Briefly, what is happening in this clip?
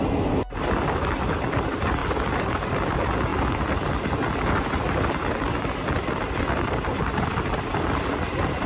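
Passenger train carriage running along the track at speed, a steady rumble of wheels on rails mixed with rushing air.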